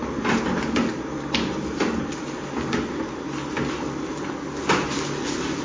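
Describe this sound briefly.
A metal spoon scraping through thick, creamy chicken filling in an aluminium pot. Later the filling is scraped out into an aluminium baking tray.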